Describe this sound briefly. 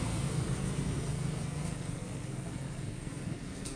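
Road traffic passing close by.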